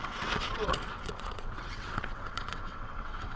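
Diesel semi-truck engine idling steadily, with scattered light clicks and knocks over it.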